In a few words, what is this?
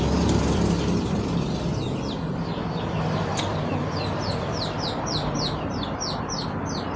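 bird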